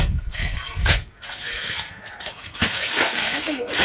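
Clothes being handled close to the microphone: a couple of knocks with a dull thud in the first second, then rustling of fabric and packaging toward the end.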